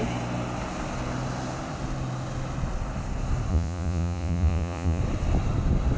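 Toyota Tacoma pickup's engine running under load as the truck spins donuts in loose sand, a steady engine note at first that gives way to a rougher, uneven rumble, growing louder as the truck circles closer.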